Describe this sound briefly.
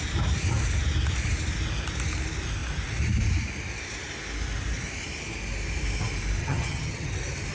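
Aerosol spray paint can hissing steadily as paint is sprayed onto a wall.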